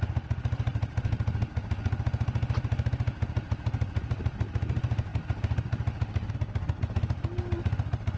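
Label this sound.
ATV engine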